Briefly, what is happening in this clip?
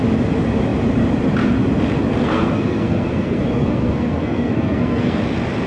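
Nishitetsu 5000-series electric train pulling out and accelerating away.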